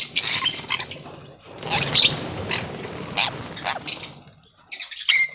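Pet conures squawking: a series of short, sharp, harsh calls, with a clear pitched call about five seconds in.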